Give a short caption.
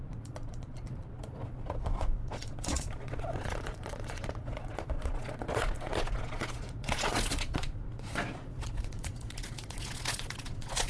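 Plastic wrapper and a cardboard trading-card box being handled and opened: crinkling, rustling and sharp little clicks.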